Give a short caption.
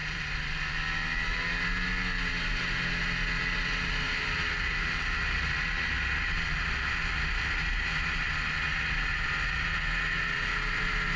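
Snowmobile engine running under way, its pitch rising and falling several times as the throttle changes, over a steady hiss.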